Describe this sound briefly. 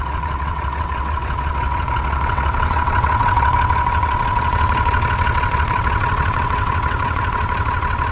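Perkins 6.354 six-cylinder diesel in a TK Bedford truck idling steadily on its first run after sitting for over 20 years.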